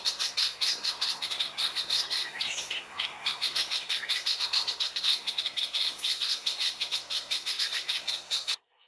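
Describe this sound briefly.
Birds chirping in the trees.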